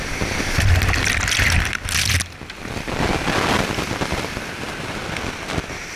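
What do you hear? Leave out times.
Whitewater rapids rushing around a kayak.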